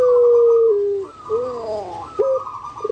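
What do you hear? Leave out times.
Puter pelung (Barbary dove, Streptopelia risoria) cooing loudly.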